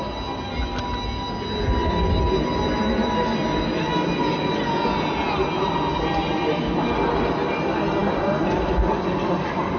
milan train station - walking on platform
milano train station platform